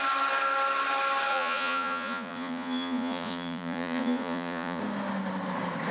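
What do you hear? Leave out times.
Indy car engine running in the pit.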